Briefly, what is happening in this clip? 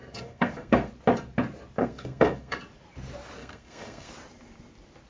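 Metal wiper ring of an old tubular power resistor being scrubbed and scoured to clean its dirty, corroded contact surface.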